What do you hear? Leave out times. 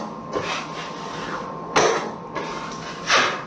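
Steel taping knife scraping joint compound against a metal mud pan and across a drywall seam, in four quick strokes that each start sharply and trail off.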